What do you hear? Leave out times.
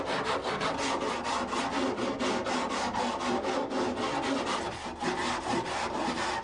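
Hand wire brush scrubbing old padding material off the bare sheet-steel inner roof and rear quarter panels of a 1956 VW Beetle, in rapid back-and-forth strokes.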